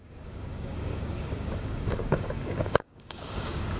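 Cricket ground ambience on the broadcast field microphones: a steady rushing noise, with a sharp knock about three seconds in and a brief dropout just after it.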